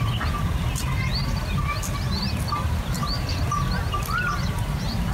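Small birds chirping and twittering, with many short notes and quick glides, over a steady low rumble.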